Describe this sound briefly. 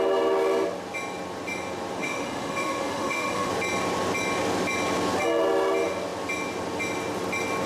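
Locomotive horn sounding the grade-crossing signal: two long blasts, one short and a final long one. The locomotive bell rings steadily through it, over the rumble and clatter of the moving train.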